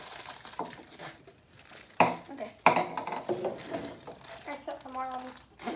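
Small candies rattling in cardboard tubes as they are tipped to the mouth, with wrapper crinkling, two sharp knocks about two and two and a half seconds in, and short vocal sounds from the children, including a brief held hum near the end.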